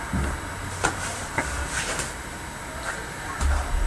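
A few faint, scattered clicks and taps of a hand handling equipment on a desk, over a steady low hum and hiss.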